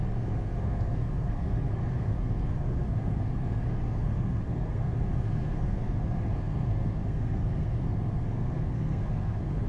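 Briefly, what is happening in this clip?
Car cabin road noise: a steady low rumble of tyres and engine at highway speed.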